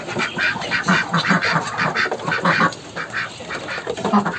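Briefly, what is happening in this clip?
A pen of domestic Pekin and Muscovy ducks quacking and calling, a dense, continuous racket of short calls. High, short chirps from smaller birds are mixed in.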